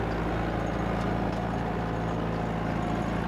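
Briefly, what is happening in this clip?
New Holland 7630 tractor's diesel engine running steadily as it pulls a ten-row planter, growing gradually louder.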